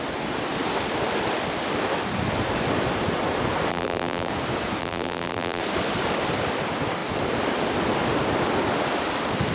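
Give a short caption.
Waves surging and breaking in rough water, with wind buffeting the microphone: a steady rushing noise that swells and eases a little.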